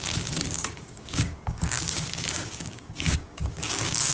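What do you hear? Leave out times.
Fingers pressing into and kneading fluffy slime topped with foam beads, making dense runs of small crackles and pops.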